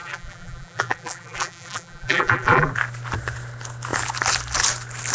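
Plastic shrink wrap being slit and torn off a sealed box of trading cards. A few small clicks, then a loud burst of crackling tears about two and a half seconds in, and more crinkling near the end.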